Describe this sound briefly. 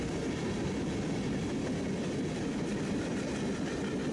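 Freight cars of a mixed freight train rolling past close by: a steady, loud rumble of steel wheels on the rails.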